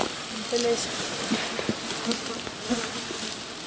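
Outdoor meadow ambience: a steady high hiss, with insects buzzing in the grass, soft rustles and a few light ticks. A faint brief voice comes in just before a second in.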